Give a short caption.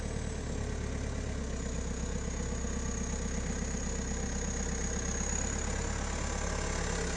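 JCB 3CX backhoe loader's diesel engine running as the machine carries a full front bucket of firewood, the revs rising and falling, with a high whine that glides up and down with them.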